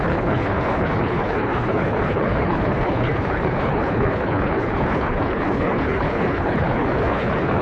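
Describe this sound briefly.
Loud, steady wind rush over the microphone of an 808 keychain camera mounted on the tail of a small RC foam plane in flight.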